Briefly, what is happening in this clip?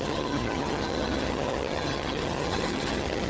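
Freight cars of a mixed freight train rolling past close by: a steady rumble of steel wheels and a clickety-clack over the rail joints, swelling and easing as the cars go by, with a few brief high wheel squeals.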